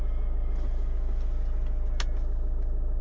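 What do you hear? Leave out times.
Steady low idling drone of a Chevrolet Winstorm's engine, heard from inside the cabin.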